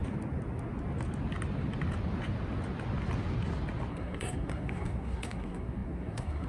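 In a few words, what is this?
pot and chopsticks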